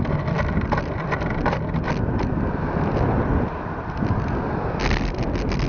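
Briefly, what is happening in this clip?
Wind rushing over the microphone of a camera on a moving bicycle.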